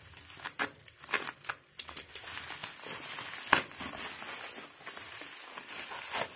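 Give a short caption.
Black plastic bubble-wrap packaging crinkling and rustling as hands cut and pull it open, with irregular sharp crackles.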